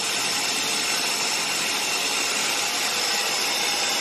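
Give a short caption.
Ninja 1000-watt countertop blender running at full speed, blending a full jug of thick liquid, with a steady high motor whine.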